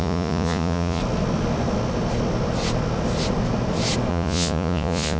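Hand swiping across an ash-covered outdoor chair arm, five quick rubbing strokes starting about halfway through, over a steady low rumble.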